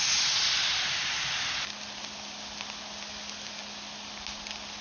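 Pancake batter sizzling loudly as it is ladled into hot oil in a frying pan. About two seconds in it drops to a quieter, steady sizzle of the egg pancake frying, with a low steady hum and a few small sharp ticks, the clearest one near the end.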